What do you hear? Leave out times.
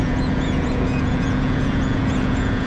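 Self-propelled forage harvester running steadily under load as it chops standing corn, heard from inside the cab.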